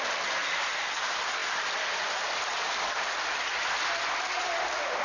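A group of people clapping, as steady applause.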